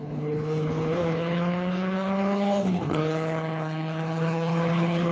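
Vehicle engine accelerating hard, its pitch rising steadily, breaking and dipping at a gear change about two and a half seconds in, then climbing again until the throttle comes off near the end.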